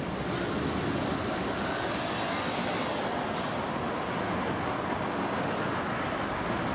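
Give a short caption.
Steady city street traffic, car engines and tyres, with an Iyotetsu 50-series tram running along the street track among the cars.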